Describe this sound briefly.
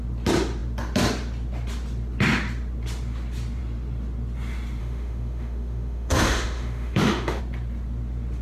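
A ball bouncing and striking hard surfaces indoors: about eight sharp knocks at uneven spacing, some in quick pairs.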